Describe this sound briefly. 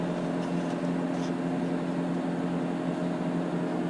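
Steady mechanical hum with a faint hiss.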